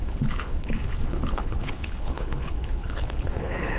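Metal spoon and chopsticks clinking and scraping against a ceramic bowl as food is mixed together, a scatter of short irregular clicks.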